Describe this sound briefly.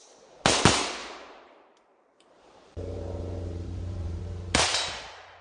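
Semi-automatic rifle firing single shots: a short beep.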